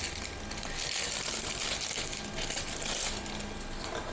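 Thin clear plastic packaging film crinkling and rustling in irregular bursts as it is pulled off a plastic container and crumpled by hand.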